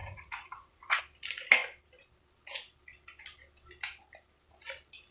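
Masonry drill bits being handled and one picked out of its case: scattered light clicks and taps, the sharpest about a second and nearly one and a half seconds in.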